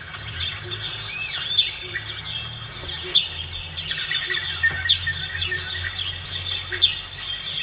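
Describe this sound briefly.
Small birds chirping and calling, many short high chirps scattered throughout, over a low steady hum.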